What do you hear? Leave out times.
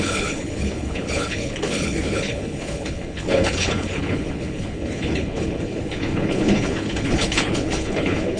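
Diesel locomotive running along the track with a steady engine rumble and wheels clicking over rail joints.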